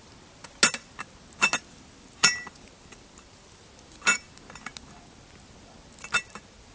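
Metal camping pot clinking against its wire handle and lid as it is hung on a stick pot hanger over a campfire and taken off again: six sharp, ringing clinks spread over several seconds, the last one heavier.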